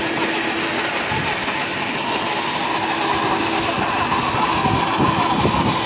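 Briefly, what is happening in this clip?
A children's plastic ride-on toy quad rolling along a tiled pavement.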